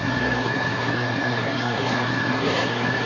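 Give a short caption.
Steady electrical hum with a constant high-pitched whine from the running Angel I plasma generator.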